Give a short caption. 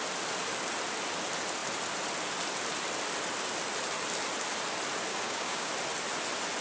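Steady rain falling, an even hiss that stays the same throughout, with no thunder or separate drips standing out.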